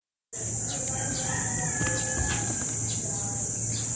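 A rooster crowing faintly once, a drawn-out crow beginning about a second in, over a steady high hiss.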